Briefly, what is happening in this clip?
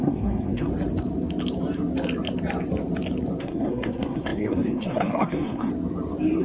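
Chihuahua licking and chewing soft wet dog food off fingers: quiet, irregular wet smacks and clicks of its tongue and mouth.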